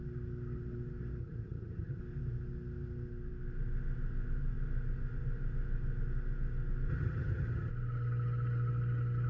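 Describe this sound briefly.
Samsung high-efficiency top-load washer, heard from inside its drum: a steady low motor and drum rumble.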